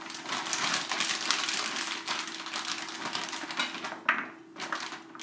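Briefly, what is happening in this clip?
Kitchen prep sounds.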